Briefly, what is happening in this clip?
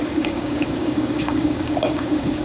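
Great Pyrenees puppy eating dry kibble from a stainless steel bowl: faint crunching, and irregular clicks of kibble and teeth against the metal.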